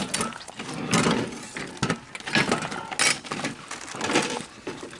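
Hands handling whole raw fish on a woven bamboo tray and pushing lemongrass stalks into them: irregular rustling and scraping, with a few sharper knocks.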